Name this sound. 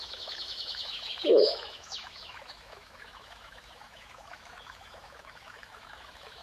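moose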